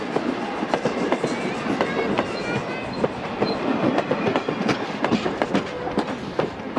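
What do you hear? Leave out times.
Railroad passenger coaches rolling past on jointed track, their steel wheels clicking over the rail joints in a steady clickety-clack.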